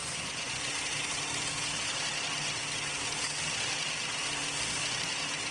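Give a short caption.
Carbureted Chevrolet V8 in a 1991 Camaro on a cold start.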